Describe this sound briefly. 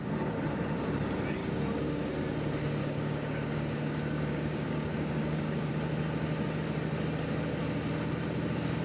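Vehicle engine and road noise heard from inside the cab at steady highway speed, with a high thin whine.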